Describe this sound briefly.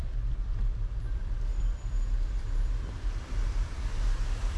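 Steady low wind rumble on a bike-mounted GoPro microphone while riding.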